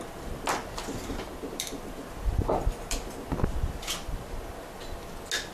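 Scattered light clicks and ticks, with two soft low knocks near the middle, from tweezers and an iPhone 8 logic board being handled on a repair bench.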